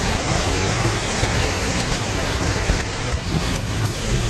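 Steady rushing and low buffeting of wind on the microphone, with a few faint scattered crackles.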